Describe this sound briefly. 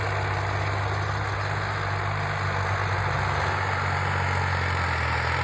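Farm tractor diesel engines running steadily under load while pulling tillage implements through the soil: a steady low engine hum with a broad rushing noise over it.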